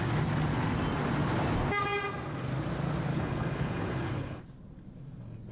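Road traffic noise with one short car horn toot about one and a half seconds in. Near the end the traffic noise drops away abruptly to the quieter sound inside a car.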